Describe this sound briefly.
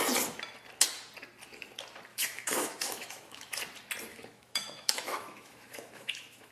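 Close-up eating: wet chewing and slurping of chewy braised pork tripe, with irregular clicks of chopsticks against a ceramic bowl.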